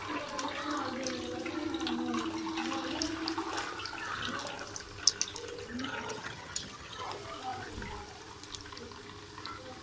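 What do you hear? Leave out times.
Breaded potato-and-chicken donut deep-frying in hot oil.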